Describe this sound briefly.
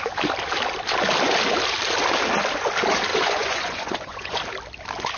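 A large hooked carp thrashing at the surface of shallow water.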